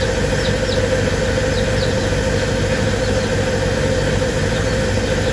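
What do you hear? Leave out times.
A steady mechanical hum, as of a motor or engine running, with a constant tone and no change in speed.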